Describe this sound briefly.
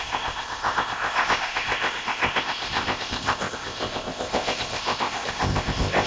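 Southern Railway U Class steam locomotive 31806 hauling a heavy six-coach train, its exhaust beating rapidly and steadily with a hiss of steam.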